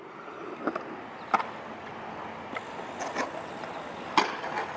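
Freestyle scooter wheels rolling on a concrete skatepark, with several sharp clacks of the scooter hitting and landing on the concrete, the loudest a little over four seconds in.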